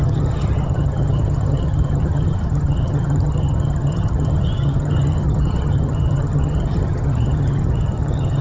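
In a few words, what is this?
insect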